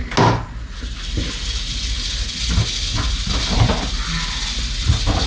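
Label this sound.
rattlesnake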